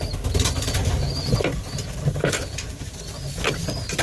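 Racing pigeons in a breeding loft, with a few short sharp slaps, the two loudest about a second and a half and two and a half seconds in.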